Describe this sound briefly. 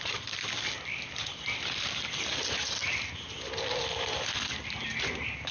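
Rustling and crunching of grass and dry leaves as someone moves through the undergrowth.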